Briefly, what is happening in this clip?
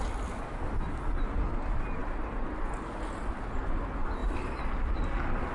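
Wind buffeting the microphones of a moving bicycle: a gusty, uneven low rumble over a steady rushing hiss of air.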